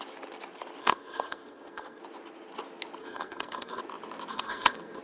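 Candy box and wrapping being handled and rummaged through: light rustling and scraping with scattered sharp clicks, the loudest about half a second in and twice near the end.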